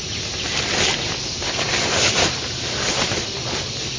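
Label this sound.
rustling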